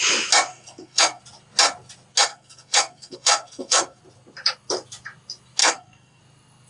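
Push-button igniter of a small propane heater clicking over and over, about one sharp click every half second, as someone tries to relight a heater that has gone out; the clicks stop about five and a half seconds in.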